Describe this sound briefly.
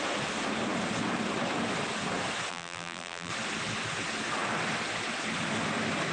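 High-pressure washer jet spraying water against a pickup truck's body.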